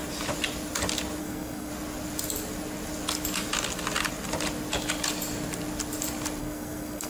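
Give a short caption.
Sparse, irregular keystrokes and clicks from a computer keyboard and mouse as commands are entered, over a faint steady hum.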